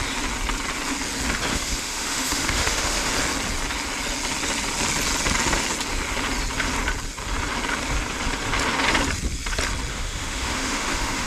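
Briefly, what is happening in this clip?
Wind rushing over a handlebar-mounted action camera's microphone as a mountain bike descends fast, with its tyres rolling over dirt and loose gravel.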